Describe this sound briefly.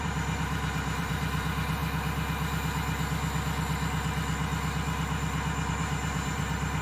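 Ford 6.0 Powerstroke turbodiesel V8 idling steadily at the exhaust tip, warming up after a cold start.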